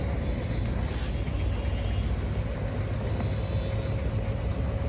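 Boat engine running steadily with a low rumble and a faint steady whine above it.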